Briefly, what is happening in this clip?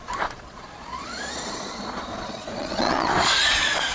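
Arrma Kraton 4S BLX RC truck's brushless motor whining, heard from a camera mounted on the truck. The pitch rises as it accelerates.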